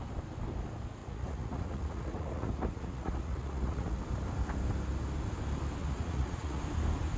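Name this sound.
traffic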